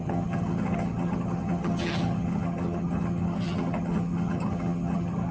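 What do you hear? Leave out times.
Midea front-loading washing machine in its wash cycle: the drum motor's steady hum with the swish of wet clothes tumbling in the drum.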